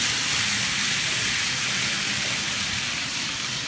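N-gauge model train running past on the layout's track: a steady whirring hiss that fades slowly as it moves off, mixed with the shop's background noise.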